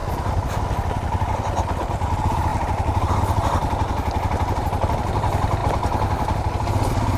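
Adventure motorcycle engine running at a steady, moderate throttle while the bike is ridden along a dirt trail, heard from on the bike as an even, fast-pulsing drone.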